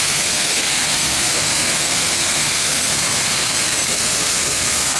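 Hot oil sizzling steadily in a large aluminium wok as chilli powder is poured into it.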